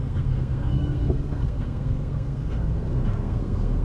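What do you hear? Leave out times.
Outdoor street ambience: a loud, steady low rumble.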